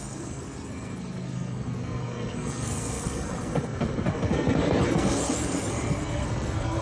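COASTER commuter train's bilevel passenger cars rolling past with a steady rumble, the wheels clicking and knocking over the rail joints about halfway through. Near the end the Siemens Charger diesel locomotive's engine hum grows louder as it comes by.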